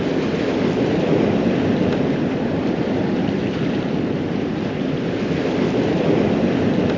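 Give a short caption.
Small sea waves washing steadily over a rocky shoreline, swelling and easing slightly.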